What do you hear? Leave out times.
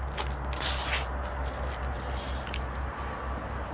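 A steady low hum under scattered crunches and knocks.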